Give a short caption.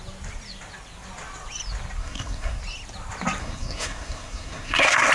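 Live fish splashing in shallow water in a metal pot, in three brief bursts.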